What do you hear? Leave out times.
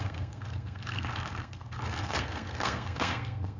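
Packaging crinkling and rustling as the instruction manual and paperwork are taken out of the box.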